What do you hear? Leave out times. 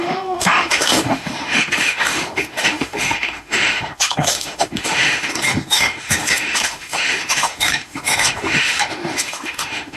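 Close-up eating sounds: a man chewing and slurping mouthfuls of rice and dried chilies, with a metal spoon clinking and scraping against a ceramic bowl in sharp clicks throughout.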